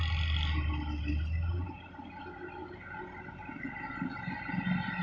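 Kubota DC-93 combine harvester running steadily at a distance, a continuous mechanical drone with a steady whine on top. A heavy low rumble sits under it and drops away about one and a half seconds in.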